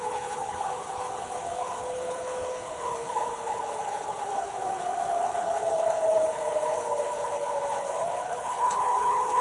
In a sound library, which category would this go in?
Soundscapes > Urban